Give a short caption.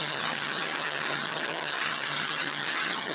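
Typhoon wind and heavy driving rain, a loud, steady rushing noise.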